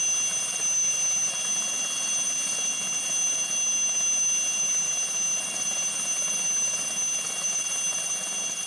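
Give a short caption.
Helicopter running steadily: a constant engine-and-rotor drone with a high, steady whine on top.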